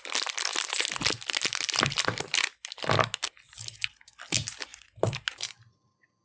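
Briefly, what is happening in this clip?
Foil candy wrappers from Gushers and Fruit by the Foot packets crinkling and tearing in long stretches, with a few knocks on the table.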